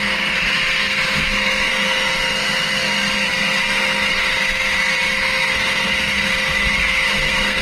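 iRobot Roomba j7 robot vacuum running steadily, a constant motor hum with a higher whine over it.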